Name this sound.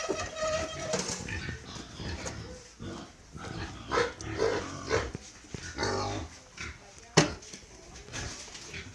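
pig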